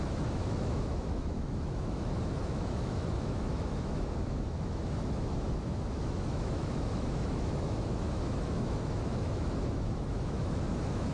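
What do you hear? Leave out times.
Steady, loud rush of slipstream wind over a microphone mounted on a Piper Cherokee's stabilator, with the light plane's engine and propeller noise mixed in underneath.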